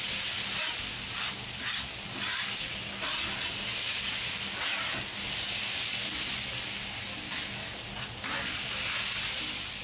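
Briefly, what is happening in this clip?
Diced potatoes and green peppers sizzling on a Blackstone 22-inch flat-top griddle, with a spatula scraping and tapping on the steel plate as the potatoes are stirred and pushed to one side.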